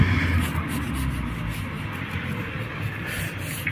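A stick of charcoal scratching across sketchbook paper in uneven strokes.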